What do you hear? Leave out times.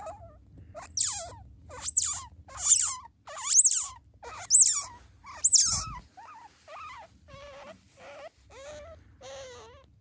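A three-day-old Asian small-clawed otter pup squeaking in its sleep.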